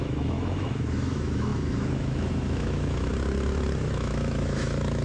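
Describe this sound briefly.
Off-road vehicle engine revving hard.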